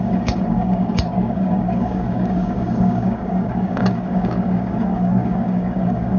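Wooden clothespins on a wreath frame being handled, giving a few sharp light clicks: two in the first second or so and one about four seconds in. A steady low hum runs underneath.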